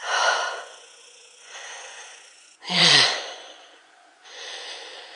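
A woman's heavy breathing close to the microphone: four breaths a second or two apart, the loudest about halfway through a voiced sigh that falls in pitch. This is the breathing of a hiker out of breath on a hilly coast path.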